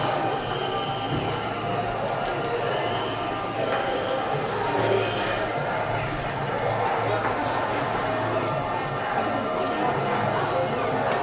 Itamachi, Tagawa, Fukuoka, Japan - School Children Playing Bamboo Flutes
Walking from the covered shopping arcade into the festival and back again.